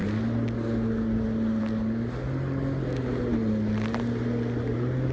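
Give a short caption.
Jet ski engine running at speed across choppy water.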